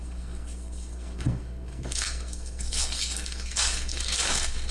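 Foil wrapper of a 2015 Bowman Football card pack crinkling and rustling as it is handled, swelling several times in the second half. There is a single soft knock about one and a half seconds in.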